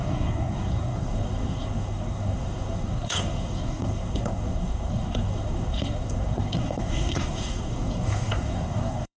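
Scattered clicks of laptop keys and trackpad, about eight irregular taps over a few seconds, over a low steady room hum; the sound cuts to silence near the end.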